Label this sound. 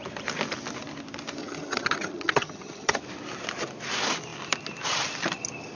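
plastic packaging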